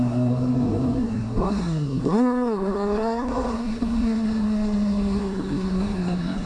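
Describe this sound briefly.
Honda CBR sport bike engine pulling steadily at road speed, heard from the rider's seat with wind rumble on the microphone.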